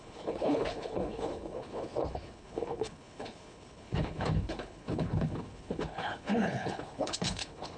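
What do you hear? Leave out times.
Steel washers and nuts clinking and clattering, with knocks against the plastic housing, as they are fitted by hand onto mounting bolts.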